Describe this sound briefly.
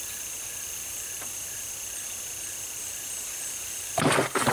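Steady insect chorus of high, even trilling.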